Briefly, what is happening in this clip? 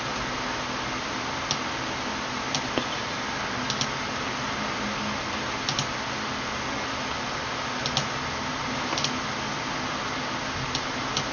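Computer mouse buttons clicking: a dozen or so sharp single clicks, several of them quick double clicks, over quiet room tone.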